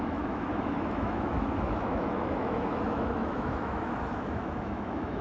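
Steady, even roar of airport ground noise, with the idle of a taxiing jet airliner blending into surrounding traffic noise and no distinct event.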